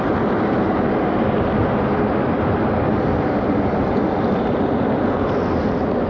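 Steady rush of wind and tyre-on-road noise on the camera microphone while riding a Super73 electric bike along a tarmac street.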